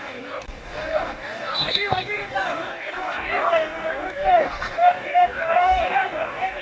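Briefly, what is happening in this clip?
Young footballers' voices shouting and calling to each other across the pitch, many overlapping cries.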